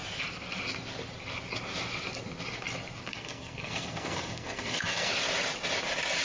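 A person chewing soft chicken tenders close to the microphone: soft wet mouth sounds with small clicks, louder over the last two seconds.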